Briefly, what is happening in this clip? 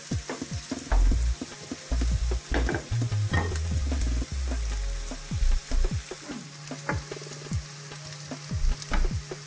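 Chopped onions and smoked bacon sizzling as they fry in olive oil in a pan, a steady hiss with scattered sharp clicks.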